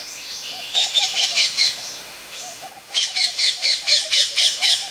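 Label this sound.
babbler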